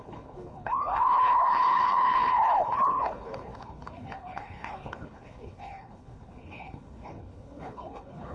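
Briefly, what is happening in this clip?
Softball teammates chanting and cheering from the dugout, many high-pitched girls' voices overlapping.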